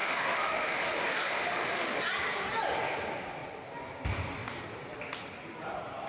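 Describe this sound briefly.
Table tennis ball clicking back and forth off bats and table in rallies. After points, loud cheering and talking from the spectators breaks out suddenly.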